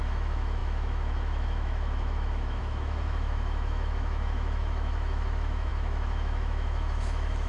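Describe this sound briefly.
Heavy diesel truck engine idling.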